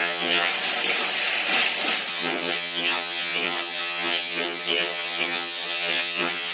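Onions, tomatoes and spices sizzling in oil in a kadai while a spatula stirs them. The spatula scrapes and clicks against the pan at irregular intervals over a steady frying hiss.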